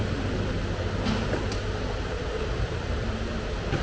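Steady room noise in a hall during a pause in speech: a constant low hum under a faint hiss.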